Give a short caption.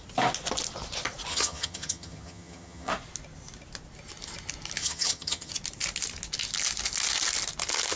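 Wrapping and a trading card box being torn open, with irregular crackles and a few sharper snaps.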